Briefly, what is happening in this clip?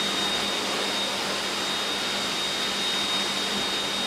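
Forced-air dog dryer blowing steadily through its hose and nozzle, drying a German Shepherd puppy's coat: a continuous rush of air with a thin, steady high whine over it.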